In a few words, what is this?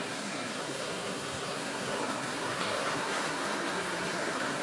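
ambient noise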